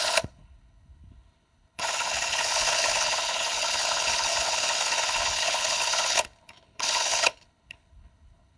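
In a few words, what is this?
camera motor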